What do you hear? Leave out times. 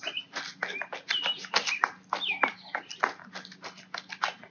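Rapid footfalls and shoe scuffs on grass and asphalt, and taps of a ball being dribbled, ending with jumping-jack landings. Birds chirp in the background.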